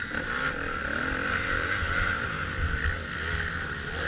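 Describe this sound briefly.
A Kawasaki motocross bike's engine heard from onboard, running hard at high revs and falling away briefly several times as the throttle closes for corners, with wind on the microphone and knocks from the rough track.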